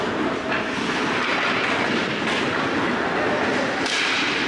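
Ice hockey play on a rink: sharp cracks of sticks and puck striking, the loudest about four seconds in, over the steady noise of the rink.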